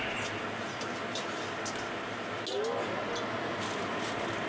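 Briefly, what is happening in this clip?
Soaking water being poured off and running into a stainless steel kitchen sink: a steady running and splashing.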